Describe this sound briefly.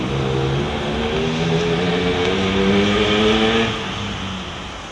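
Heavy construction machinery running.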